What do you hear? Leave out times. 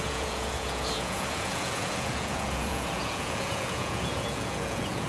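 1955 Chevrolet Bel Air's Power Pack 265 V8 with dual exhausts, rumbling as the convertible pulls away from the stop, turns across the intersection and drives off.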